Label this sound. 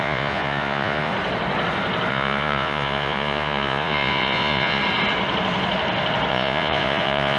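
model locomotive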